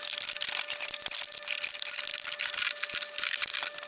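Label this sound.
plastic film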